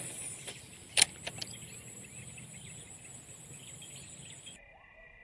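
A fishing rod whooshing through a cast at the start, then a sharp click about a second later. Steady high-pitched insect buzzing runs underneath until it cuts off abruptly near the end, leaving frogs and insects chirping.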